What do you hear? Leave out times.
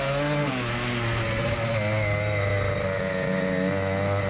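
Small off-road engines heard onboard while riding a dirt trail.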